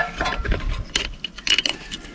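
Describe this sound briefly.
Metal clicks and clinks of air-hose fittings and quick couplers being handled and hooked to a cylinder leakage tester.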